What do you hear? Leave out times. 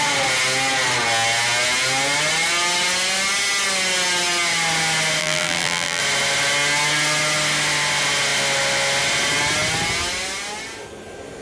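Supercharged 50cc two-stroke engine running on a dyno, its revs rising and falling.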